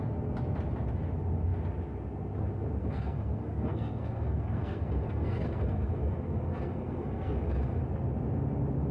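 Steady low engine and road rumble heard from inside a moving bus, with a few faint ticks.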